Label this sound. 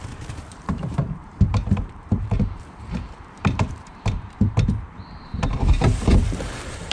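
kayak hull knocks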